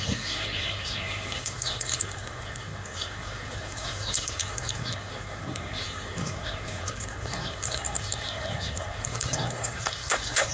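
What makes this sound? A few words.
parrot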